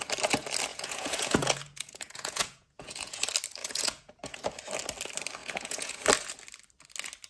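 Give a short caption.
Crinkling foil trading-card packs and cardboard rustling as the packs are lifted out of a Mosaic NFL hobby box.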